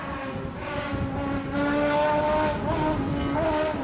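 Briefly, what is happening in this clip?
BRC CM05 hill-climb racing prototype accelerating hard up the course. Its engine note rises and drops with each gear change.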